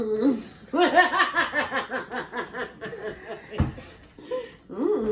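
A woman laughing hard in a quick run of ha-ha pulses, with a single sharp thump a little before four seconds in.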